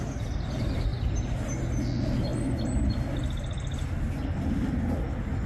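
Songbirds chirping and giving a short fast trill several times over a steady low rumble.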